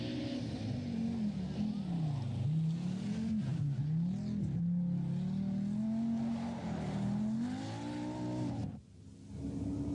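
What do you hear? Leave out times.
Rally car engines revving hard and changing gear, the pitch climbing and dropping again and again, with some tyre noise.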